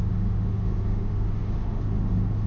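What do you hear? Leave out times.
Porsche 718 GTS engine running at low revs, heard inside the cabin over steady tyre and road noise.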